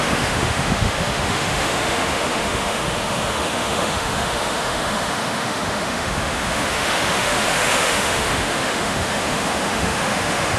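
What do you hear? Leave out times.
Small surf washing and breaking on a sandy beach, a steady rushing hiss, with wind buffeting the microphone.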